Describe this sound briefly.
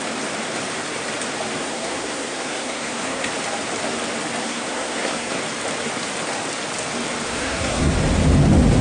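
Steady rainfall.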